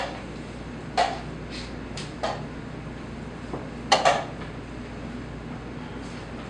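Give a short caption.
Wooden chess pieces set down hard on the board and chess clock buttons slapped during fast blitz play.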